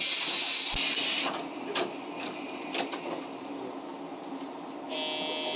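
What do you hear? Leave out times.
Compressed air hissing out of the driver's brake valve in a JNR 115 series electric train cab as the brake handle is worked.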